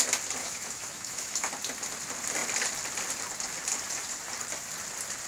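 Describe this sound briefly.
Steady rain falling on wet ground and foliage, with frequent sharp drops tapping close by.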